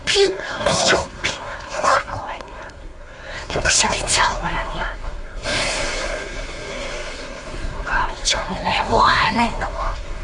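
Hushed, whispered conversation between a man and a woman, with a long breathy hiss lasting about a second and a half just past the middle.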